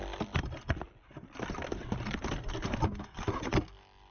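Steel plate armour clanking and rattling in a rapid run of knocks and scrapes during armoured sword sparring, close to a camera worn on the armour; it eases off briefly near the end.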